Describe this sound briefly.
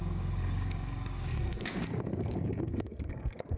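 Muffled churning and gurgling of water around a camera plunged into a lake.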